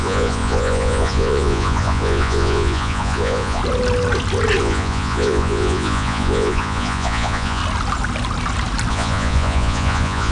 Soundscapes > Nature
A recording of water flowing through a small stream in a residential area.